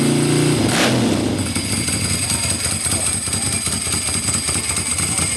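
Ducati 900SS air-cooled 90° V-twin running through an open aftermarket exhaust. It is held at raised revs, drops back about half a second in, then settles into a fast, pulsing idle.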